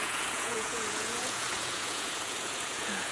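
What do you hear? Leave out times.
Shallow hot-spring runoff streaming over a rock channel: a steady rush of flowing water.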